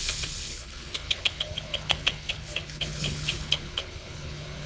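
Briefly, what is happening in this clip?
Brush-tailed porcupine chewing food.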